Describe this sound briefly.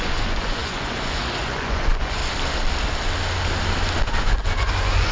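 Wind buffeting the microphone: a loud, uneven low rumble that swells and falls.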